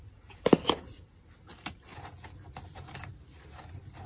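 Soft rustling and light tapping of cardboard album packaging and photocards being handled, with a couple of sharper knocks about a second in.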